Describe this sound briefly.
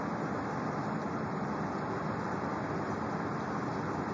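Steady engine and road noise inside a moving transit bus cruising at highway speed, with an even level and no changes.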